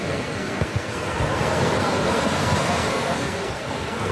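Surf washing onto a sandy beach, swelling a little in the middle, with wind buffeting the microphone.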